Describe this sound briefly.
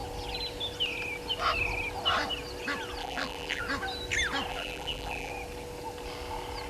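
Egyptian geese calling: a long run of short, falling calls one after another, over a steady low hum.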